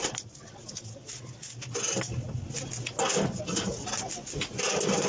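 Hand hammer striking freshly tack-welded sheet steel, chipping slag off the welds: bursts of sharp metallic clinks and scraping, in three clusters.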